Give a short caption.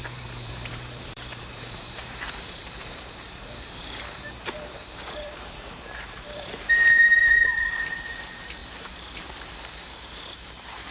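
Night insect chorus, crickets trilling steadily at a high pitch.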